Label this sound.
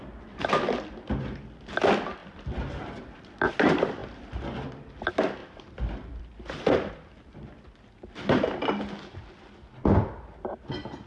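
debris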